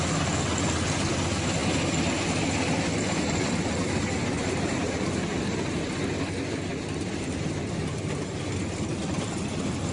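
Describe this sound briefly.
Vintage tractor engine running steadily under load while it pulls and drives a one-row corn picker through standing corn.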